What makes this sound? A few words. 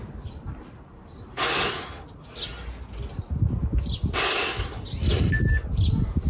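bird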